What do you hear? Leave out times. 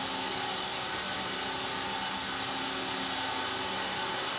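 CopterX 450 Pro electric RC helicopter in flight: a steady high-pitched whine from the motor and gears over the hum of the spinning rotors, its lower tones wavering slightly as it manoeuvres.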